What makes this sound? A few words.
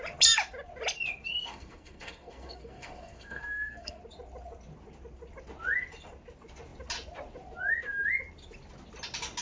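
quail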